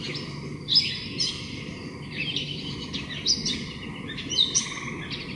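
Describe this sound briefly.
Small birds chirping and singing: many quick, high, overlapping calls and short trills, with a low steady hum underneath.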